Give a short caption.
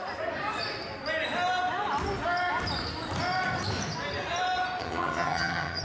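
Basketball being dribbled on a gym's hardwood floor, amid players and spectators shouting in a large, echoing hall.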